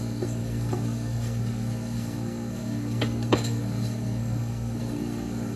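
Steady low machine hum, with a few light clicks and taps as a knife trims raw flounder fillets on a cutting board. The sharpest tap comes about three seconds in.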